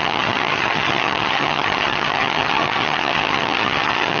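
Steady rushing of a river in flood: fast, muddy floodwater pouring past after heavy rain.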